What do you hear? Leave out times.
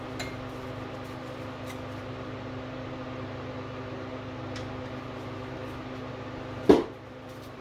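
Hand tools clicking and tapping on metal while the water pump hose clamps are being loosened.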